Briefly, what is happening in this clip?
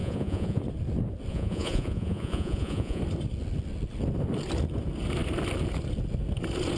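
Mountain bike ridden fast down a dirt jump trail, heard from a chest-mounted camera: steady wind rush over the microphone and tyres rolling over dirt and gravel, with the bike rattling. Occasional sharp knocks come from hitting bumps and landing jumps.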